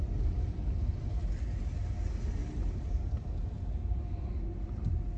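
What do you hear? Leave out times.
Car driving, heard from inside the cabin.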